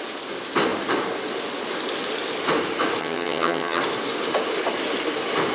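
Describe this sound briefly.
Hankyu Railway electric trains running past close by over junction tracks, a steady rumbling run with wheels clattering over rail joints and points.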